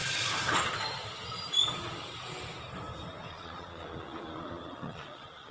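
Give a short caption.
Passenger train coaches rolling slowly on the track, heard from the open doorway: a steady low rumble with short high-pitched wheel squeals.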